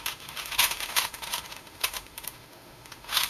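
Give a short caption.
A 4x4x4 puzzle cube being turned fast by hand: rapid plastic clicking and clacking of the layer turns, in bursts with short pauses between them.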